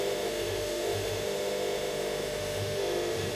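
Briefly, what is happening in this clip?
Spray-painting equipment running: a steady machine drone with a strong hum that holds unchanged in level throughout.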